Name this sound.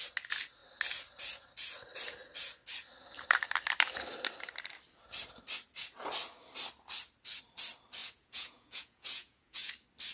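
spray paint can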